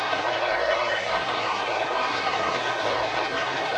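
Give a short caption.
Norfolk Southern freight locomotive's horn sounding the grade-crossing signal, long, long, short, long, as the train approaches. After the last blast the locomotive and its covered hopper cars pass close by with steady wheel-on-rail noise.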